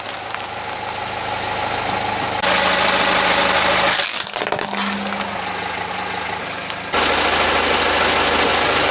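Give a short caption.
A car tyre rolling over plastic toy vehicles and crushing them, with loud cracking and crunching of breaking plastic, repeated several times over the steady running of the car's engine.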